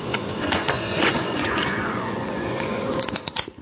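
Hockey trading cards being handled and flipped through right at the microphone: scattered sharp snaps and clicks, with a quick run of them about three seconds in.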